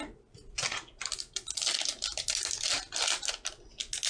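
A trading-card pack's foil wrapper crinkling and tearing as it is pulled open by hand, a quick run of crackles starting about a second in.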